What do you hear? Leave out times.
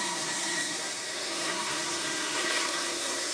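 CNC router spindle running steadily with a whine as the bit cuts into a cedar sign, over the rush of the dust collector drawing through the dust shoe.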